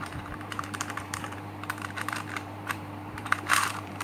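Plastic clicking and clacking of a Super Square One twisty puzzle being turned by hand, its layers clicking in quick, irregular ticks, with a louder clack about three and a half seconds in. A steady low hum sits underneath.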